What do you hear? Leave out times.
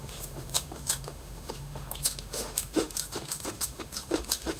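Close-up wet chewing and biting of sauce-coated braised pork, with many short sticky clicks and a few longer, louder smacking bursts.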